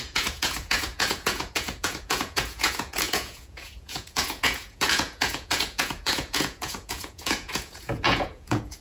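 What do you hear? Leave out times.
A deck of tarot cards being shuffled by hand.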